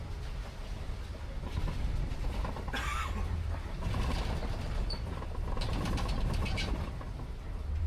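Open-sided safari ride truck driving along its track, the engine running with a steady low rumble. A short hiss comes about three seconds in, and rattles and clatters from the vehicle around six to seven seconds.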